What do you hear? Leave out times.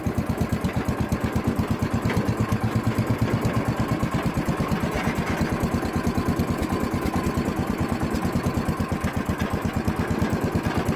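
Wheel Horse Raider 10 garden tractor's single-cylinder engine running steadily with an even firing beat while the tractor is driven, soon after a cold start.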